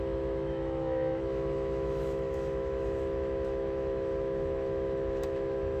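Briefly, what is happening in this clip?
LCD separator machine running with a steady electrical hum made of several even tones.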